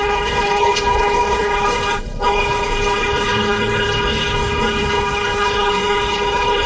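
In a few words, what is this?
car horn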